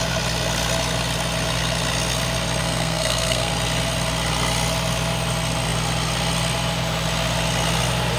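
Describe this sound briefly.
Rice combine harvester running steadily under load as it cuts and threshes, engine and machinery with a dense mechanical din.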